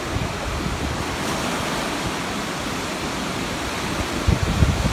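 Waves breaking and washing up a sandy beach: a steady rush of surf. From about four and a half seconds in, gusts of wind buffet the microphone with low rumbling thumps.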